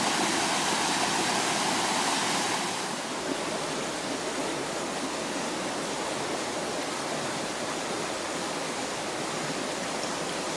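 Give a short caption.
Water pouring down a waterfall over rocks, a steady rushing noise, giving way to a creek running over rocks.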